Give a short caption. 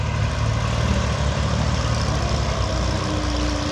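Diesel tractor engine running steadily under heavy load as it pulls a trolley heaped with earth, straining hard enough that its front wheels lift; a loader's engine runs alongside.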